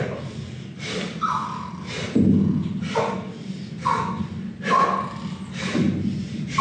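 Heavy, rhythmic breathing with short gasps and grunts, about one a second, several dropping quickly in pitch, over a low steady hum.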